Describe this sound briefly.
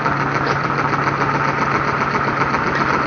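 Small 3D-printed compressed-air engine with a ball as its piston running fast and steadily, making a rapid, even mechanical chatter.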